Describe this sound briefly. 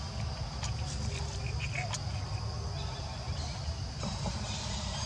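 Steady outdoor background noise: a low rumble under an even high hiss, with scattered faint clicks and ticks.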